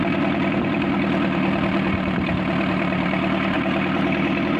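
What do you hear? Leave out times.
1961 John Deere 2010 tractor's four-cylinder engine running steadily while the tractor is driven.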